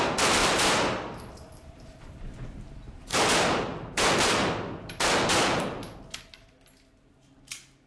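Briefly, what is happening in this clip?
Pistol shots fired in quick pairs and short strings, each ringing with a long echo in an indoor range hall.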